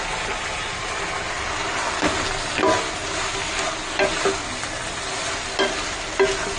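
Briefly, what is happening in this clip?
Masala sizzling in a nonstick pan while a wooden spatula stirs in fried brinjal and potato pieces.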